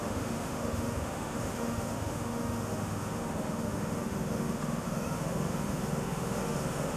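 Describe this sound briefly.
Small garden tractor engines running as the tractors crawl through mud.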